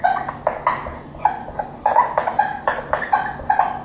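Green marker squeaking on a whiteboard as a word is handwritten: a quick run of short, high squeaks, several a second, one for each pen stroke.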